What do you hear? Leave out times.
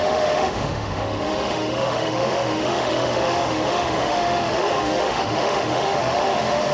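Dirt late model's Chevrolet 602 crate small-block V8 running hard, heard from inside the cockpit while lapping a dirt oval. The engine note rises and falls throughout, with several brief dips as the throttle comes off.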